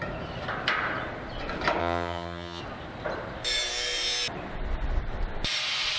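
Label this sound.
angle grinder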